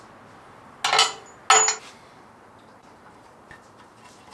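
Small metal parts from a vintage Craftsman scroll saw clattering and clinking: a brief rattle about a second in, then one sharp ringing clink, followed by a few faint ticks.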